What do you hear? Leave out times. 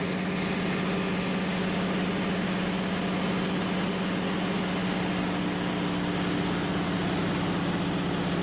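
Floatplane engine and propeller running steadily in cruise, heard from inside the cabin as a constant-pitched drone.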